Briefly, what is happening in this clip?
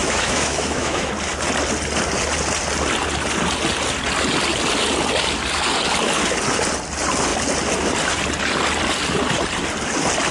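Wind buffeting the microphone and water splashing and rushing along the hull of a small inflatable boat under way, as an even hiss broken by irregular slaps.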